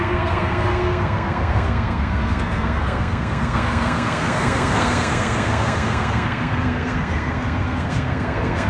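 Steady low background rumble with a faint hum that drops in pitch about one and a half seconds in.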